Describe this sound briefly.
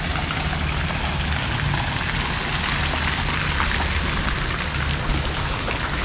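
Steady splashing of falling water from a swimming-pool fountain, heard as an even rain-like hiss.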